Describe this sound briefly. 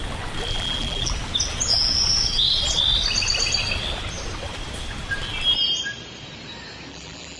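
Water-and-nature ambience.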